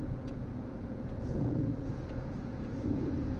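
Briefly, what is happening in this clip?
Car wash tunnel machinery heard from inside the car: foam brushes and cloth scrubbing over the windshield and body, with water spraying and a steady machine hum.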